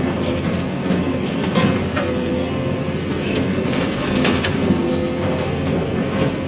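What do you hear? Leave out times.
Excavator engine and hydraulics running under load, heard from inside the cab, their pitch rising and falling as the machine works. Brush and limbs crack and clatter as they are loaded into a dump truck, with sharp cracks now and then.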